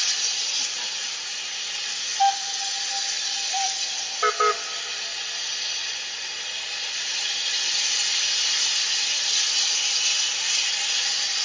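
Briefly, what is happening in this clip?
Steam locomotive hissing steadily, with short whistle toots.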